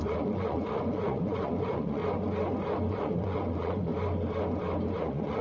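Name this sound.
starter motor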